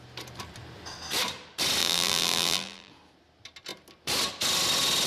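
Pneumatic impact wrench hammering the front brake caliper bracket bolts tight. It runs twice for about a second each time, each run preceded by a short blip and a few light clicks.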